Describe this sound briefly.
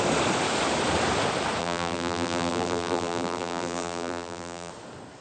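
Sea surf: a wave breaking and washing up the beach.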